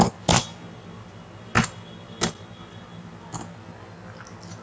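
A few separate computer keyboard keystrokes, irregularly spaced, as numbers are typed in: two close together just after the start, then single presses about two and two and a half seconds in and a faint one past the middle.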